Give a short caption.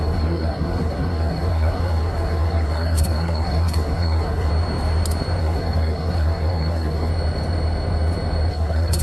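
A steady low rumble.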